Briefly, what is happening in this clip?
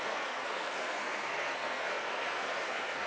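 Steady rush of a shallow river running over a gravel bed.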